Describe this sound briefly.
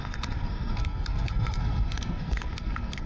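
Wind rumbling over the microphone of a moving motorcycle in the rain, with fast irregular ticks of raindrops hitting the camera and a faint steady whine underneath.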